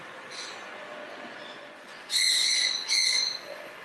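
A bird calling twice, two short high-pitched calls a little under a second apart, loud over a steady background hum.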